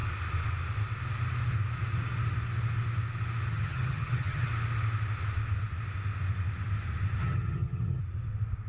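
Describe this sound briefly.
McLaren 570GT's twin-turbo V8 heard onboard with steady tyre and wind noise while cruising.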